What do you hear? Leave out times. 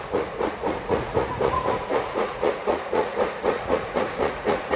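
Steam locomotive working hard, its exhaust chuffing in a fast, even beat.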